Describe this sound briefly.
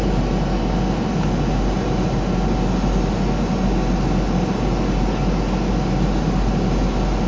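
Steady in-flight cabin noise of a Boeing 737-500, heard inside the cabin at a window seat over the wing: the drone of its CFM56 turbofan engines and the rush of air past the fuselage, with a deep hum and a few faint steady tones.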